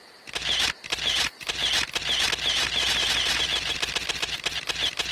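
Rainforest ambience: insects calling in a fast, repeating high chirp over a steady noisy hiss with crackles. It starts about half a second in and drops out briefly twice early on.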